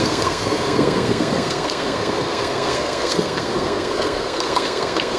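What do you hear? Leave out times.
Water rushing and splashing along a sailing yacht's hull as it moves through choppy water, with wind buffeting the microphone. It is a steady wash with occasional sharper splashes.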